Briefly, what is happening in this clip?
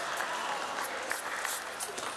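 Table tennis rallies: a celluloid ball clicking back and forth off the bats and table, with audience applause and cheering between points and a few short shouts.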